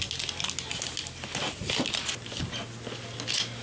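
Handling noise from a Coach Pillow Tabby's crossbody strap being shortened through its metal buckle: scattered light clicks and rustling, with one sharper click about three and a half seconds in.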